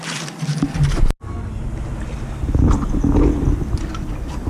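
Wind rumbling on the microphone outdoors, with a few knocks and bumps. A loud bump comes about a second in, just before the sound drops out for an instant.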